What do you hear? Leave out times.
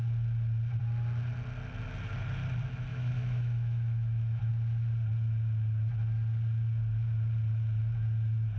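Kawasaki Versys 1000's inline-four engine running under way at a steady road speed. Its pitch sinks and climbs gently as the throttle is eased off and opened again a couple of times. A steady rush of noise runs underneath.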